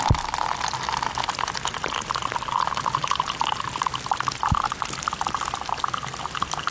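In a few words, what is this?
liquid pouring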